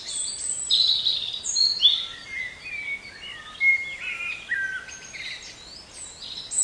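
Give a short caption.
Several birds chirping and calling in clusters of quick, high, sweeping notes.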